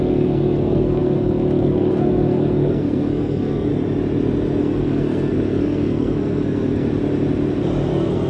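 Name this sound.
boat engine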